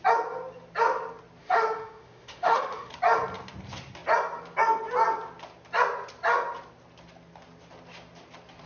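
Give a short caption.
Dog barking in bursts of three to six barks.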